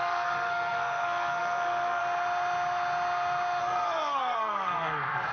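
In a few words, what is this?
commentator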